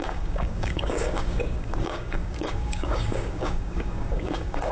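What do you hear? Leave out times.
Close-miked chewing and biting of cherry tomatoes: a run of short, wet crunches and mouth clicks, over a steady low hum.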